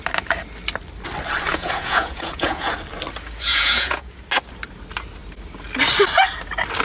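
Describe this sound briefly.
Close-up eating noises: chewing pasta.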